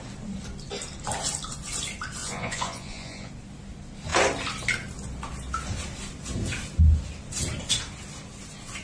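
Water splashing and sloshing in a bathtub as a wet cat is washed and scrubbed in shallow water, in short scattered bursts. A sharper noise comes about four seconds in and a low thump about six and a half seconds in.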